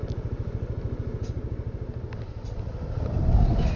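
Motorcycle engine running with a steady low pulsing beat, growing louder about three seconds in as it picks up revs.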